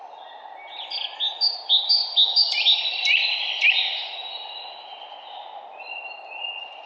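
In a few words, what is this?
songbird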